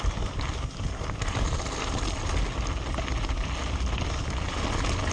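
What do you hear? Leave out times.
Wind buffeting the microphone of a mountain bike's point-of-view camera on a fast descent, with the tyres crunching over loose gravel and the bike rattling. The noise thins out briefly a few times.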